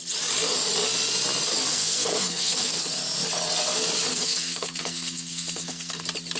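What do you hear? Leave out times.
Handheld power drill with a mixing paddle running in a plastic bucket, churning a thick wet paper-clay mix.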